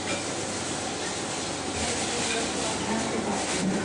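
Light knocks and clinks of dishes and cutlery as rice is served onto a plate and a spoon is taken from a cutlery tray, with a single louder knock just before the end, over faint voices in the room.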